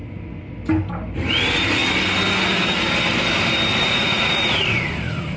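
Sensor-activated faucet in a commuter train lavatory: a click, then water pours into the basin with a high motor whine that rises, holds steady, and winds down as the flow stops about four and a half seconds in.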